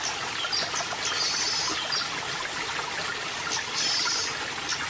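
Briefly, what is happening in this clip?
Running water trickling steadily.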